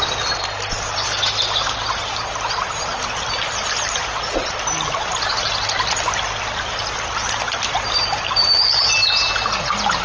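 Stream water running steadily, with small birds chirping and a louder call about eight and a half seconds in. Scattered sharp clicks and snaps come from crab shells and legs being broken apart by hand.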